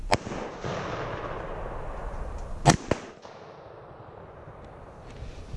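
Two shots from a Browning BAR semi-automatic rifle in .300 Win Mag, about two and a half seconds apart. The first is followed by a long echo that rolls away. The second is the loudest, with a smaller crack right after it.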